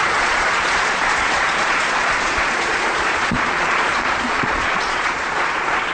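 Audience applauding steadily at the end of a lecture, with one dull thump about halfway through.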